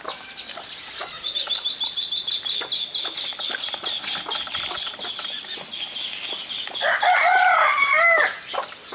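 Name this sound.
rooster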